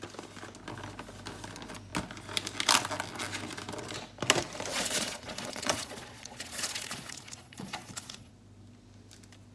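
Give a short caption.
Crinkling and rustling of something crinkly being handled, with many sharp crackles.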